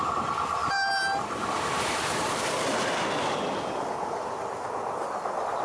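Approaching locomotive sounds one short horn blast about a second in, then passes close by with a rising rush of wheel and rail noise that peaks a couple of seconds later and slowly fades.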